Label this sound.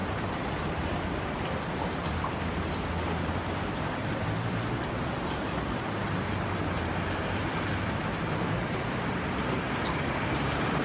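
rain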